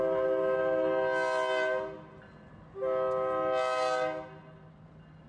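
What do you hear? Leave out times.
Diesel freight train passing, its locomotives' engines running with a steady low tone and the cars rumbling over the rails.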